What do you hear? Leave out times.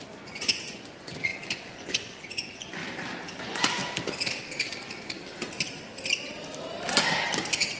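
Badminton rally: sharp racket-on-shuttlecock strikes at an irregular pace.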